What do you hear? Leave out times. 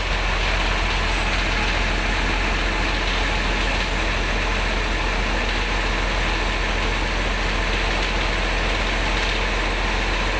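Rear-mounted diesel engine of an intercity bus idling steadily.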